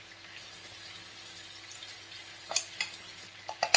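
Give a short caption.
Marinated beef pieces sizzling as they fry in oil in a granite-coated pan, with a few sharp knocks of a utensil against the pan.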